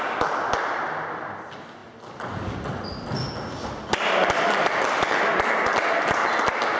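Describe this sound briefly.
Table tennis ball clicking sharply off the paddles and the table in rallies, the clicks coming in quick runs. Over long stretches it is covered by loud, mixed voices and crowd noise.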